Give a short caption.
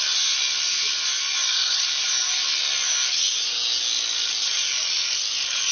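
Electric angle grinder with a thin metal-cutting disc cutting through the steel leg of an antenna tower at ground level, a loud steady grinding hiss.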